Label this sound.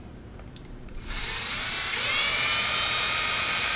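electric drill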